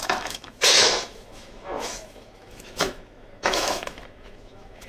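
Clear plastic zip-lock bags crinkling and rustling as they are handled, in several separate bursts, the loudest and sharpest about a second in.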